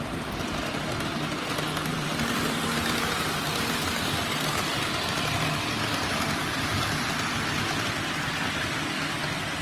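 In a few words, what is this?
model train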